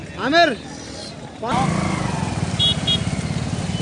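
A motorcycle engine running close by, its steady low pulsing coming in suddenly about two seconds in, with short voice calls over it.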